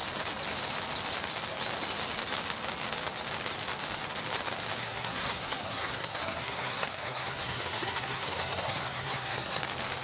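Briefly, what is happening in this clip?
Light rain pattering steadily on the fabric roof of a hunting ground blind, with scattered single drips.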